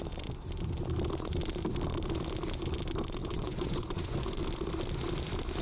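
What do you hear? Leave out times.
A 4x4's engine running as it drives along a bumpy dirt trail, heard from inside the cab, with short rattles and knocks from the body over the rough ground.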